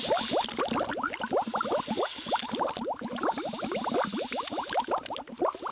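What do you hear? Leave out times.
Hot-spring waterfall pouring and splashing close by, a dense, loud spray of water hitting the pool.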